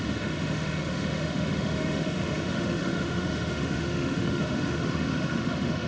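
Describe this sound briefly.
Tractor engine running steadily while pulling a Krone round baler.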